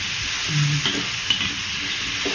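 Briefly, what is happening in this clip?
Chicken and carrot pieces sizzling in oil in a wok, with a steady frying hiss, while a metal spatula scrapes and taps against the wok in irregular strokes.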